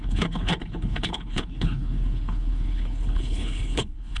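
Plastic clicks and knocks from the truck's centre console storage bin and lid being handled, a quick cluster in the first two seconds, then the lid shutting with one sharp snap about four seconds in. A steady low hum runs underneath.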